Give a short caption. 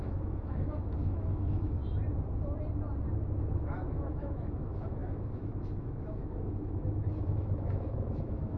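A river ferry's engine drones steadily on a vehicle crossing, with people's voices in the background.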